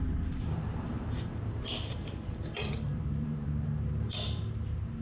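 Steel knife and fork clinking against a ceramic dinner plate while cutting a fillet of fish, three sharp clinks about a second apart, over a low steady hum.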